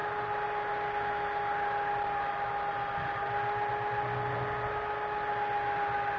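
Small benchtop belt sander running with a steady whine as a wooden workpiece is held against the moving belt and sanded.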